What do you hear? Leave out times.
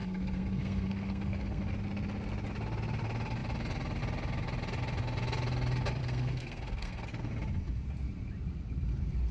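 Toyota 1JZ straight-six engine running under load while driving, heard from inside the cabin, its note rising and falling several times with the revs. It knocks, which the owner takes for a very serious rod knock.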